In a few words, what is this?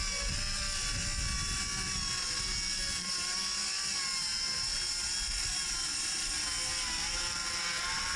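circular saw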